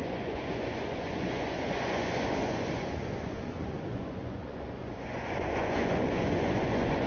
台東海濱公園, Taitung City - sound of the waves
Waterfront Park, sound of the waves, Beach at night, The sound of aircraft flying
Zoom H2n MS + XY